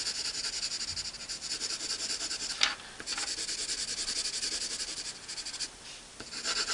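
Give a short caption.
Colour pencil shading on paper in quick, rapid back-and-forth strokes, a steady scratchy rub.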